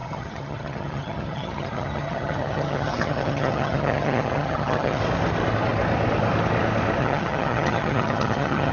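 Motorboat engine running, getting steadily louder as the boat comes closer.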